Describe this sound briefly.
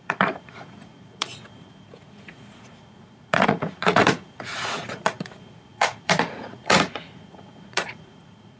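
Small makeup items, such as palettes and compacts, being handled and set down: irregular sharp clicks and knocks.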